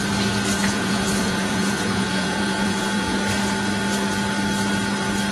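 Steady electrical hum with a low drone and a few fainter higher tones over a constant background hiss.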